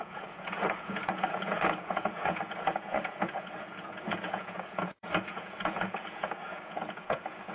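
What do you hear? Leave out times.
Sewer inspection camera's push cable being fed down the drain line, clicking and rattling irregularly over a steady mechanical hum.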